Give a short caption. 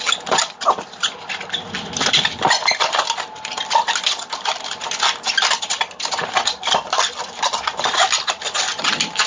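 Latex modelling balloon being twisted and rubbed by hand while it is shaped into a balloon dog: a dense, irregular run of rubbery squeaks and creaks.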